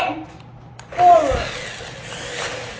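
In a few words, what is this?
RC car motor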